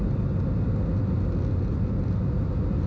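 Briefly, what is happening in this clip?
Airbus A320 jet engines at climb power heard inside the cabin from a seat over the wing: a steady, even low rumble with faint steady hums above it.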